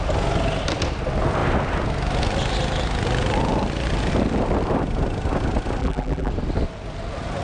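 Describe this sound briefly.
Go-kart engine running at speed, heard from on board, with the steady rumble and rattle of the kart on the track.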